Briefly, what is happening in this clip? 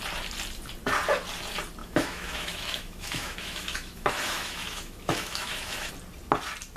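A wooden spoon stirring mayonnaise-coated macaroni salad in a plastic bowl.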